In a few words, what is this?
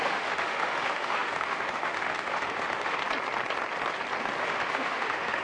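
applause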